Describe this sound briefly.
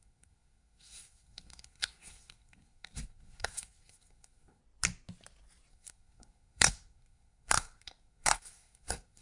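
Thick, fluffy slime being stretched, folded and squeezed by hand, tearing and popping with sharp irregular snaps.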